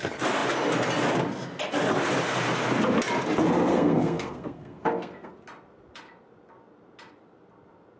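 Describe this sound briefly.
A heavy Anyang power hammer, a 33 lb-ram machine weighing about 1750 lb, slides off its steel pallet and topples over.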